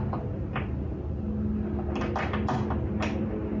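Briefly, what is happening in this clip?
Scattered light metallic clicks and taps of mounting bolts and a bracket being handled as the bolts are started by hand, over a low steady hum.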